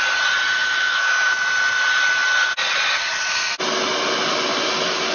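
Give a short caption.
Vacuum cleaner running, its crevice nozzle sucking dust off the dismantled motor housing and parts. The steady rush of air carries a faint whistle whose pitch drops sharply a few times as the nozzle is moved.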